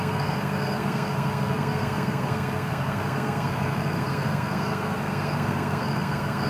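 Insects chirping in a steady high pulse, about two chirps a second, over a low steady hum.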